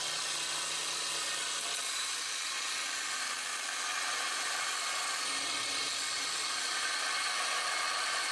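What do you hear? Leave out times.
Belt grinder grinding a steel bar, a steady loud hiss with most of its energy in the upper range, held against the running belt with sparks flying.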